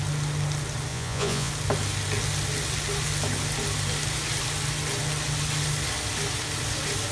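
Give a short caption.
Ground beef and tomato sizzling in a nonstick wok on a gas burner.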